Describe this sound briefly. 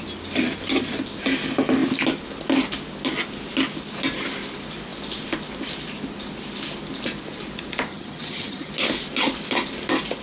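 Fork clinking and scraping on a ceramic dinner plate, in short, scattered clicks.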